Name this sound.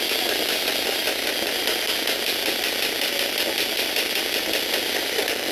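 toy motor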